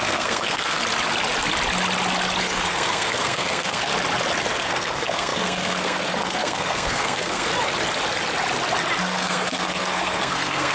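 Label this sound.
stream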